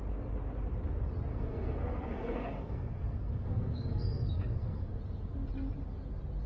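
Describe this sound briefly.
Outdoor city street ambience: a steady low rumble of traffic, with a few faint brief sounds in the background.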